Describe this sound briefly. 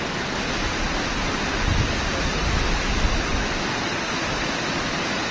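Steady rush of white water at the foot of Brooks Falls, the river pouring over the falls and churning through the rapids.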